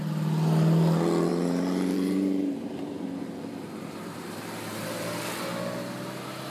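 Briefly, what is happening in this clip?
A procession of classic sports cars driving past one after another. Each engine note swells as the car approaches and fades as it goes by.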